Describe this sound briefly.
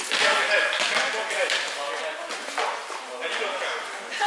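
Volleyballs being struck, caught and bouncing on a hard gym floor, giving sharp slaps and thuds at irregular intervals that echo in a large hall. Scattered voices of players talking and calling run under them.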